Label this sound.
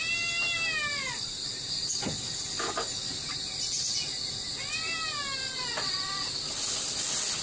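crickets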